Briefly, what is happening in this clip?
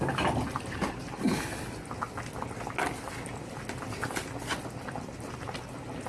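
Food bubbling and simmering in a cooking pot, a steady crackle of small pops.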